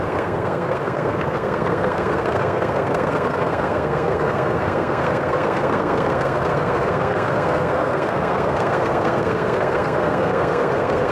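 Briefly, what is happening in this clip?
Steady city street ambience, an even wash of crowd and traffic noise with no single sound standing out.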